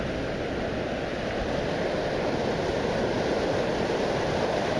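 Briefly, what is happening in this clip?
Sea surf washing onto a sandy beach, a steady rush that swells and eases slowly, with wind buffeting the microphone.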